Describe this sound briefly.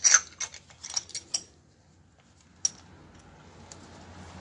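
Scattered metal clicks and clinks from a steel screw-type bushing press and a ratchet being worked on a suspension knuckle.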